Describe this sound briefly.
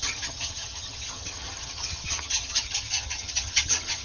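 Chihuahua puppies whimpering, with a few short high squeaks scattered through, over frequent small clicks and rattles of paws and claws scrabbling on the wire cage.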